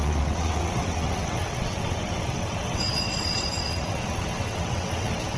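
Gloved hand squishing and kneading raw chicken momo filling in a steel bowl, over a steady rumbling background noise. A brief metallic ring comes about three seconds in.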